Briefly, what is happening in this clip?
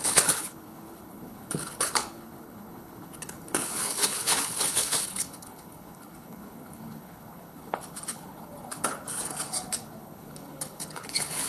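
Metal tongs gripping and shifting lumps of Oga binchotan charcoal inside foil-wrapped chimney starters: hard pieces clink against each other and against the tongs and metal, in irregular single clinks and short clattering runs.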